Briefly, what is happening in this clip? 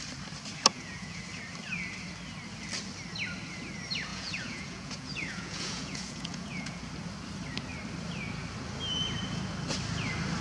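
A motor vehicle passing.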